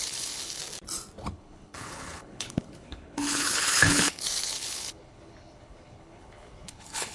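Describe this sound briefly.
Black peppercorns and soaked urad dal dropped into a stainless-steel mixer-grinder jar, clattering against the metal.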